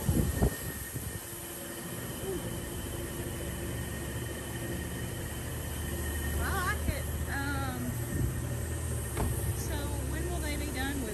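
Steady low rumble of a car service shop's background machinery, with voices in the background and a couple of knocks about half a second in.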